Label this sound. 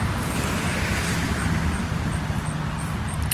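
outdoor ambience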